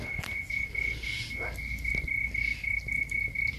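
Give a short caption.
A cricket trilling steadily, one unbroken fast-pulsing note, with soft scattered clicks and taps mixed in.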